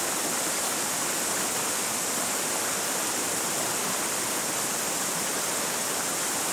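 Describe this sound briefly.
Steady rush of river water running over a shallow, rocky riffle, heard close by.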